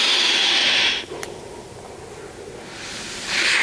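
Air hissing through the Vaptio Solo F2 vape pen as it is drawn on: turbulent and on the loud side. It fades out about a second in, followed by a faint click. After a pause, a softer breathy exhale comes near the end.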